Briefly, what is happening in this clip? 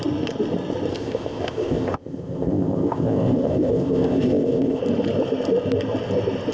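Underwater ambience.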